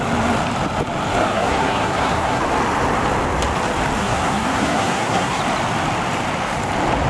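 MAN concrete mixer truck driving past on wet pavement: steady engine rumble with road noise.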